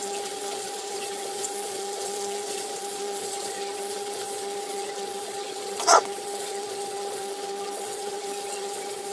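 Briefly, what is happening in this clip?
Flour-dusted needlefish sizzling steadily in hot frying oil in a pan, over a constant hum. A single sharp tap.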